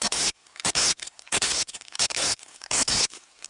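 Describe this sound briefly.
Brushless cordless drill-driver (Greenworks GD24DD60) driving self-tapping screws into a wooden beam one after another.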